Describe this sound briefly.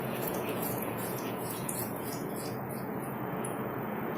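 Siamese cat biting and chewing blades of wheatgrass: faint, irregular small clicks over a steady background hiss.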